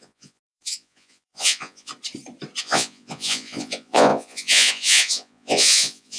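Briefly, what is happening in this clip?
A cardboard sleeve being slid off a rigid presentation box.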